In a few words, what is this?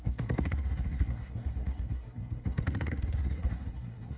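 motorcycle engine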